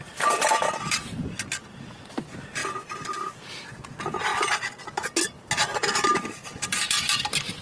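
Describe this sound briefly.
Metal camping cookware being unpacked and handled: repeated clinks, knocks and short rings as pot, lid and parts touch, with rustling of a stuff sack.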